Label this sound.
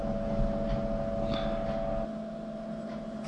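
hum, fork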